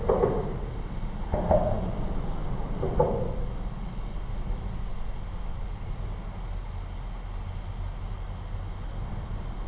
Liberty Rd, Houston, TX, USA - Underpass ping pong
Sounds of vehicles driving ove expansion joins on overpass above. Distant train noises can be heard from huge railyard.
Texas, United States, 20 September